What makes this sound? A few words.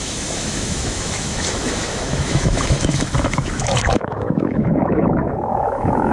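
sea water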